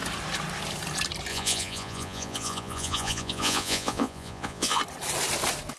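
Water sloshing and dripping among scattered knocks and clatters, from a bucket of soaked, mushy cassava roots being handled, over a steady low rumble that stops near the end.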